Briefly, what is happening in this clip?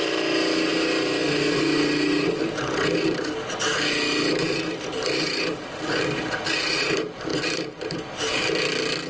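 Wood lathe spinning an Ambrosia maple ring blank while a hand tool cuts inside its bore, a steady scraping hiss of wood being removed.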